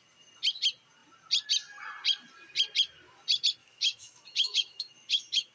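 A fledgling songbird calling with short, high double chirps, repeated about once a second.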